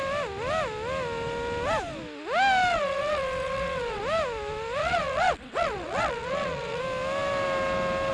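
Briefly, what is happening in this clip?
FPV quadcopter motors whining, the pitch swooping up and down again and again as the throttle is worked, over a rushing noise.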